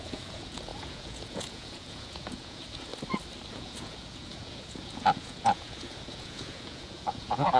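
Domestic fowl calling: two short, loud honking calls about halfway through, then a quick run of honks or quacks near the end.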